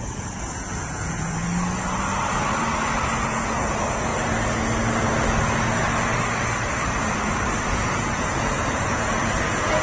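A car passing on the street, its engine hum and road noise swelling over a couple of seconds and holding for several more before easing near the end. Crickets chirp steadily behind it.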